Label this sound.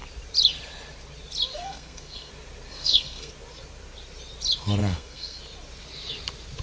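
bird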